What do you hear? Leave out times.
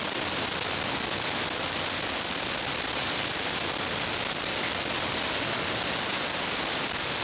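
Niagara Falls' curtain of water pouring past the tunnel portal: a loud, steady rush of falling water.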